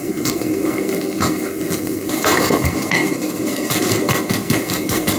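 Wire whisk beating batter in a stainless steel pot, its wires clicking lightly against the pot about twice a second, then three louder metal knocks around the middle as the whisk is knocked against the pot. Quicker light ticks follow in the second half.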